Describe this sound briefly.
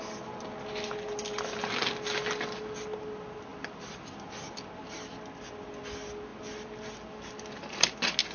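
Aerosol spray-paint can hissing in repeated short bursts as a tag is sprayed, under a faint steady hum.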